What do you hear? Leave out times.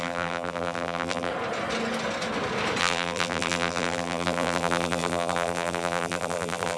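Small narrow-gauge rail vehicle running along the track, giving a steady rumble with scattered sharp clicks from the wheels. Riders' voices can be heard underneath.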